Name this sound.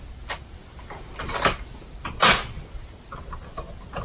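LEGO bricks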